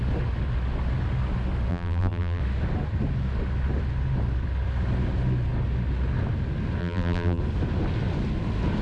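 Outboard motor of a small fishing boat running steadily at speed, a low drone, with wind buffeting the microphone and water rushing past the hull.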